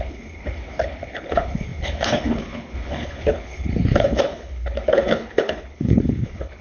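Irregular clicks, knocks and scrapes of an electric fan motor's stamped-steel end cover being pressed onto the motor housing and worked with a screwdriver, busiest about four to six seconds in, over a steady low hum.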